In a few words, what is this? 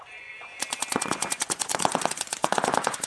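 paintball marker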